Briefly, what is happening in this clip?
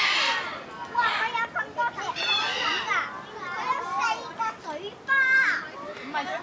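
A crowd of young children chattering and calling out over one another.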